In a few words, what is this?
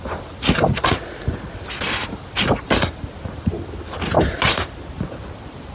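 index cards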